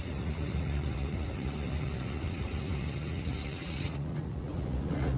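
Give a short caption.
Handheld laser welder firing on a steel flange fitting.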